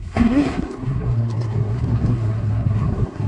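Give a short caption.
Speedboat engine running out at sea, with water and wind noise.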